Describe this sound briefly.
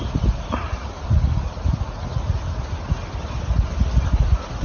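Wind buffeting the microphone in uneven gusts.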